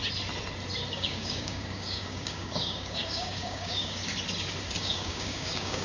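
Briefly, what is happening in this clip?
Small birds chirping over and over in short, high calls, over a faint steady hum.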